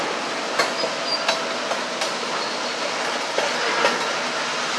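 Freight cars rolling slowly past, their steel wheels clicking irregularly over the rail joints, with a faint brief squeal now and then.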